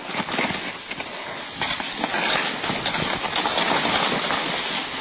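Team of sled dogs running in harness over the snow trail: a rapid, continuous crunching of paws on snow mixed with the sled runners scraping and hissing along the trail.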